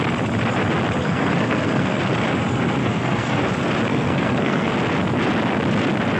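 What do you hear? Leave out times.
Công nông farm truck's diesel engine running steadily under way on a test drive.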